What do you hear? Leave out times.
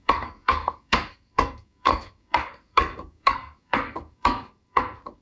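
Bowl adze chopping into green black walnut, hollowing a bowl.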